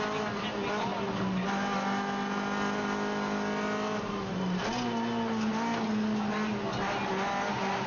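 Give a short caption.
Rally car engine heard from inside the cabin at full stage pace.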